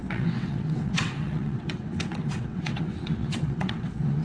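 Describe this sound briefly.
Light clicks and taps of a screwdriver and small metal parts as a screw is driven into a motorcycle clutch lever perch.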